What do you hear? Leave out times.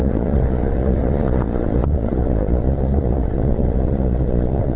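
Wind rushing over the camera and the rumble of mountain bike tyres rolling down a rough dirt and gravel trail.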